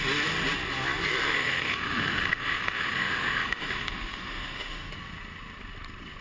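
Dirt bike engine running under throttle, its pitch rising and falling with the revs over a loud rushing noise. It gets quieter from about three and a half seconds in as the rider backs off.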